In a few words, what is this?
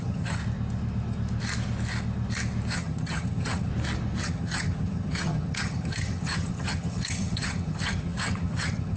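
pepper mill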